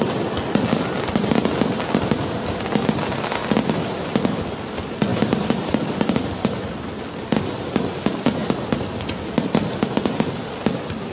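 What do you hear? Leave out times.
Aerial fireworks bursting in a dense rapid-fire barrage.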